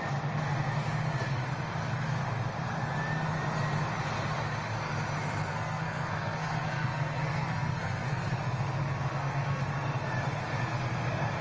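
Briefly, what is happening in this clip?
Heavy diesel engines of Komatsu dozers and Caterpillar 657 scrapers working together, a steady loud low drone with a faint wavering whine above it.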